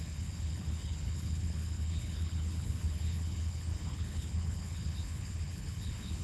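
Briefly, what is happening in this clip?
Evening chorus of crickets and other insects, a steady high chirring, over a low rumble.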